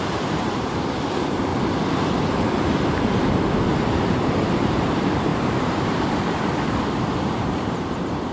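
Ocean surf breaking and washing steadily onto a sandy beach, mixed with wind.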